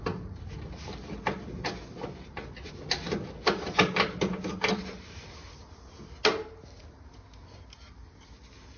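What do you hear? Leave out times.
Pliers clicking, tapping and scraping against the steel linkage rods and cotter pins under a riding mower, in scattered sharp clinks.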